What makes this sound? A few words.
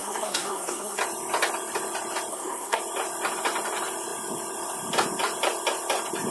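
impact wrench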